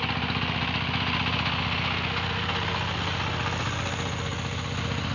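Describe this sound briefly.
ACI R40 two-wheel power tiller's engine running steadily under load as its blades churn a flooded, muddy paddy field.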